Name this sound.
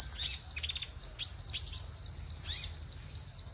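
sunbird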